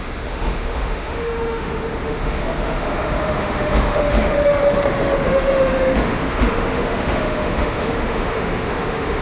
Taichung Station, Taichung City - In the station platform
In the station platform, Railway Construction, Station broadcast messages, Train stops, Zoom H4n+ Soundman OKM II
8 October 2013, ~12:00